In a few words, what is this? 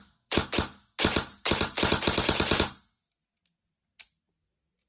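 airsoft gun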